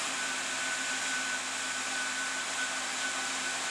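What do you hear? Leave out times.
Big four-wheel-drive diesel farm tractor's engine running steadily at a low, even throttle, with a steady high whine over the engine noise.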